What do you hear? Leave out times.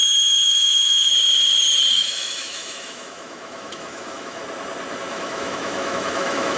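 Monarch engine lathe turning a pulley hub.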